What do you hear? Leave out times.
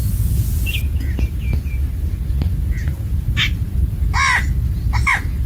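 Crows cawing: several faint calls.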